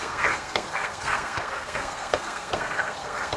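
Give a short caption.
Water running steadily from a garden hose, splashing into a plastic bucket and over a mesh bag of soaked pea seeds in a steel sink, with irregular splashes and handling knocks.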